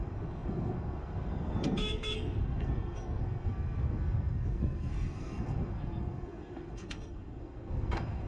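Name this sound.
forklift horn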